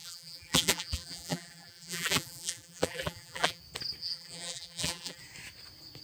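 Irregular footsteps and rustling through undergrowth, short crackles and brushing sounds, with insects trilling steadily in the background.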